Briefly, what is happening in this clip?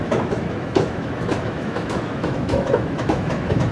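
Building-site noise.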